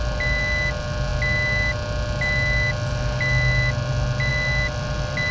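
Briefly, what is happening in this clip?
A steady low electrical hum.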